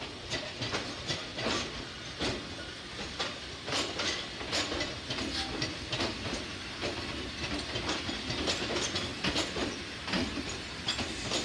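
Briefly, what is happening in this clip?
Two-car Toyama Chihō Railway 10030-series electric train rolling slowly through yard trackwork during shunting. Its wheels clack irregularly over rail joints and points above a steady low rumble.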